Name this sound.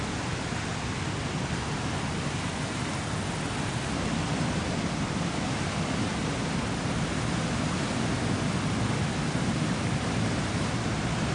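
floodwater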